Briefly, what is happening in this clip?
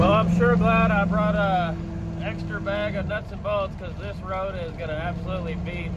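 Old Chevy C10 pickup's engine and road noise inside the cab while cruising on the interstate, in pieces joined by sudden cuts.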